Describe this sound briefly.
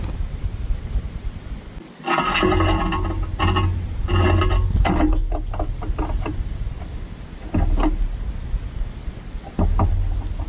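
Birds clinging to and feeding at a wire suet cage right against the camera.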